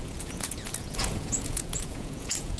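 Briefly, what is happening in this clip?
Northern cardinals and sparrows pecking and cracking seed on a ledge close by: a steady scatter of sharp, irregular clicks and taps of beaks on seed, with a few brief high chirps.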